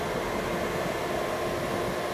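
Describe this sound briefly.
Ferry under way: a steady rumble of the boat's engine and wash.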